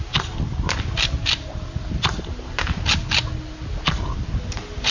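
Golden Eagle 8877RW gas pump-action airsoft shotgun firing in three-BB mode, about every two seconds. Each sharp shot is followed by quick metal clacks as the pump is racked for the next shot.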